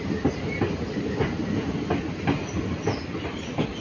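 Passenger train running, heard from on board: a steady rumble with irregular clicks of the wheels over rail joints.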